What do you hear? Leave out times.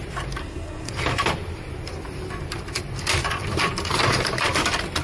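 Scattered plastic clicks and knocks from the DVD board and its ribbon cables being lifted and moved about inside the opened DVD/VCR chassis.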